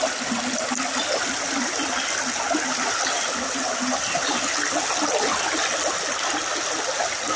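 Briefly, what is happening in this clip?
Shallow river water trickling and rippling over a rocky riffle, faint and steady.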